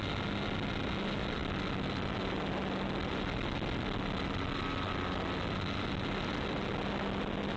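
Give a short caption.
Motor and propeller of a small radio-controlled foam model airplane, heard from a camera on its wing in flight.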